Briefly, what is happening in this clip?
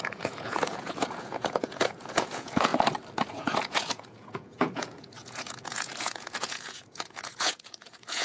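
Shiny plastic wrapper being torn off a trading-card pack and crinkled in the hands.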